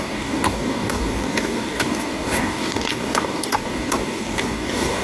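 A person chewing chicken feet and taro: scattered small lip smacks and mouth clicks at an irregular pace, over a faint steady hiss.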